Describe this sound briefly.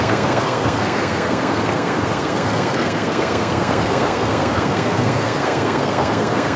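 Whitewater rushing steadily through an artificial canoe slalom channel, with a faint low hum underneath.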